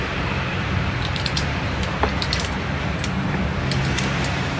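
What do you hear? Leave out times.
Kitchen knives peeling and cutting vegetables by hand: many small clicks and scrapes of blades on roots and carrots.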